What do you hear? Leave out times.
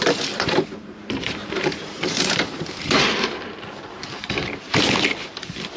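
Old plastic window trim strip being pulled out of the channel in a caravan window frame: irregular crackling, rustling and scraping.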